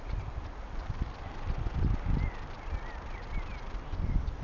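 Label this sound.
wind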